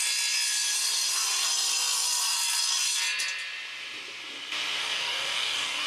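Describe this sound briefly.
A 10-inch radial arm saw starts up and crosscuts a 2x6 board.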